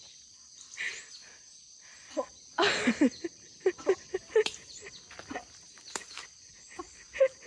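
A woman bumping her back against a tree trunk to relieve her anger, with short grunts ('heong') at the bumps. The loudest thud comes about three seconds in, with more short ones after. A steady, high insect chirring runs underneath.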